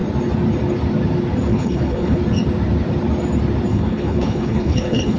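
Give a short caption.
New Flyer XN60 articulated bus under way, heard from inside the cabin: its Cummins Westport ISL G natural-gas engine running steadily with a low road and tyre rumble and a steady hum.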